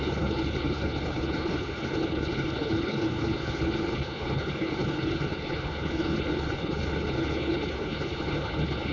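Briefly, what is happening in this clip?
Steady, loud whooshing machine noise with a constant hum and no breaks.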